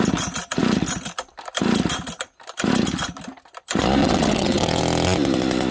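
Husqvarna 576 XP two-stroke chainsaw being pull-started after sitting all winter: a few short pulls, then it catches about four seconds in. It revs briefly and settles to an even idle.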